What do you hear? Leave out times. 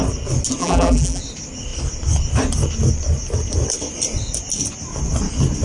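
Soft rustles and scrapes of tailor's chalk and hands moving over folded blouse cloth, with scattered light taps and clicks. Behind them, a steady high insect trill.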